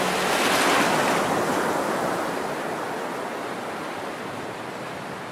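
A rushing, surf-like noise from the edit's soundtrack that swells about a second in and then slowly fades away.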